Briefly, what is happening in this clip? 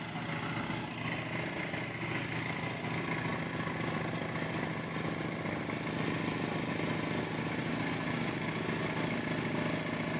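Motor vehicle engine idling steadily, with no revving.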